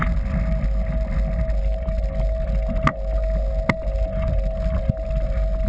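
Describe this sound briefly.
Wind rumbling on a bike-mounted camera microphone as a mountain bike rolls over grass and stone paving, with a few sharp clicks and knocks from the bike and a faint steady tone underneath.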